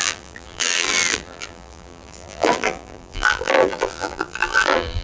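Cordless drill/driver running in two short bursts, the second and louder one about half a second in with a sweeping whine, as it backs out the screws holding the parking lamp assembly. After that come light plastic clicks and rubbing as the parking lamp assembly is worked out of the grille by hand.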